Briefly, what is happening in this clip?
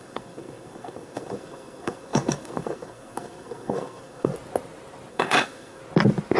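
A pointed metal-tipped tool jabbing and scraping at a parcel wrapped in packing tape.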